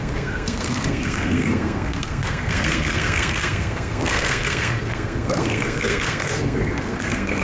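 Indistinct murmur of voices in a large hall, with bursts of rapid camera shutter clicks at several moments.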